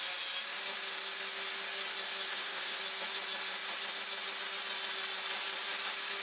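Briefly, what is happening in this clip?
Angle grinder with a knotted wire cup brush running against the bark edge of an ash slab, a loud steady high whine with the scrape of wire on wood.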